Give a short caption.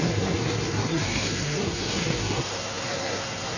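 High-pressure car-wash wand spraying water against a pickup truck and camper: a loud, continuous hiss of spray with a low steady hum underneath.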